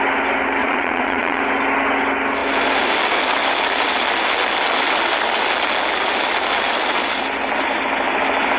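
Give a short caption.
Small motorboat under way: a steady engine hum under a constant loud rush of water and wind.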